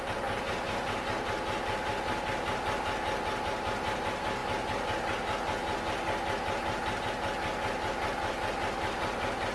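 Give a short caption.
Lister CS 6/1 single-cylinder slow-speed diesel running steadily while driving a generator, its exhaust going out through twin car silencers: a slow, even beat of firing strokes, with a steady tone over it.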